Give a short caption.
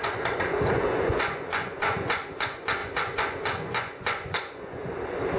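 A 6013 coated electrode arc-welding steel, the arc crackling and hissing steadily as the bead is laid.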